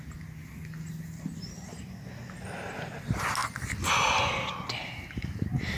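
A few handling clicks, then about four seconds in a loud hiss lasting most of a second, as gas from an air duster can is drawn in by mouth, followed by softer rustling.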